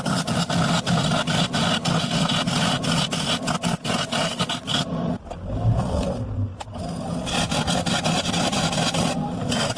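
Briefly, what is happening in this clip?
Manrod 1218 benchtop wood lathe running with a large wooden blank spinning, a turning gouge cutting into the wood: continuous scraping of the tool on the wood over a steady motor hum.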